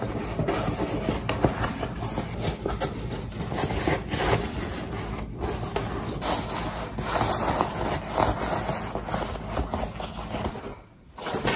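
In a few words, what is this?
fabric rustling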